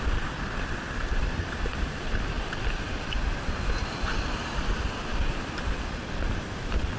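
Wind rumbling on the microphone and road traffic passing, the noise swelling and fading in a steady rhythm about twice a second, with a few faint clicks and rattles.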